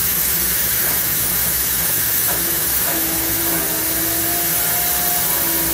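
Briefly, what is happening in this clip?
Steady, even hiss of background noise with a faint wavering hum underneath; no distinct events.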